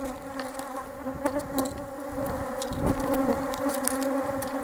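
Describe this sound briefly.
Honey bees buzzing around an open hive, a steady hum holding several pitches at once. Scattered sharp clicks and a few louder knocks come from the hive tool working the wooden frames.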